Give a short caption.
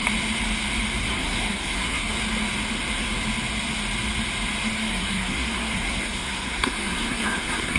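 Steady rush of air over a glider's canopy and fuselage in flight, heard from inside the cockpit.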